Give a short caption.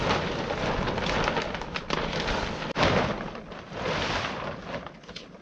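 Rain in a storm: a loud rushing hiss full of crackles that swells and eases.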